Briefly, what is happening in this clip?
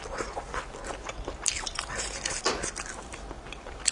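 A person biting and chewing sausage, close-miked, with many small sharp wet mouth clicks throughout.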